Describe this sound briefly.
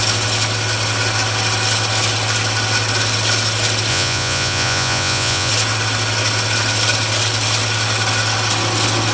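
MX-210V 8x16 benchtop metal lathe running steadily with a constant hum while a turning tool cuts along a spinning aluminum bar, throwing off stringy chips.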